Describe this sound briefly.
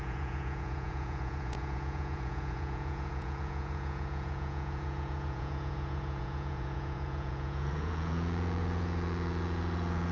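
Workover rig's engine running steadily.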